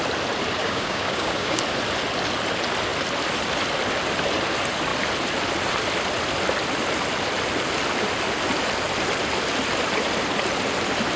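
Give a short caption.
Creek water flowing past, a steady even rush.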